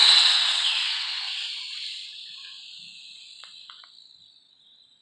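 WLtoys A959 electric RC buggy passing close at speed, its high-pitched motor and gear whine loudest right at the start, then fading over about four seconds as it runs away down the road.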